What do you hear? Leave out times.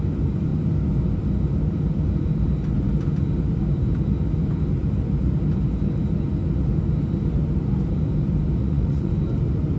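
Steady low rumble of cabin noise inside an Airbus A319 on the ground during taxi, with its engines at low thrust. It stays even throughout.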